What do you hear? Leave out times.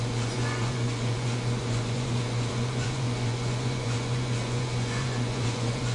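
Steady mechanical hum of a fan or motor, low and unchanging, with a faint hiss over it.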